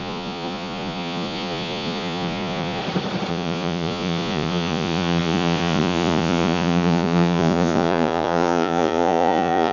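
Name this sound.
steam locomotive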